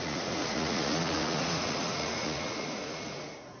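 Small propeller aircraft's engine running close by: a steady hum with a rushing hiss of air, swelling over the first second and fading out near the end.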